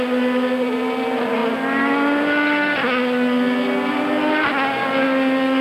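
IndyCar twin-turbocharged V6 engines accelerating through the gears at racing revs, the pitch climbing and then dropping sharply at each upshift, several times over.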